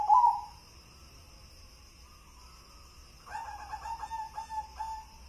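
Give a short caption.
Zebra dove (perkutut) cooing.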